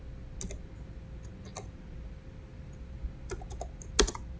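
A handful of separate computer keyboard keystrokes, faint, with the loudest click a little after four seconds in.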